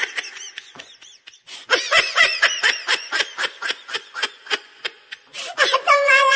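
People laughing: quick, high-pitched ha-ha laughter repeated several times a second, loudest about two seconds in and again near the end.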